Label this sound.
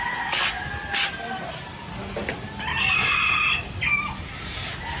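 rooster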